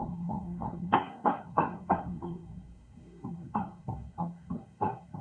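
Guinea pigs squeaking: a run of short, sharp squeaks, about three a second, over a low steady hum that fades about halfway.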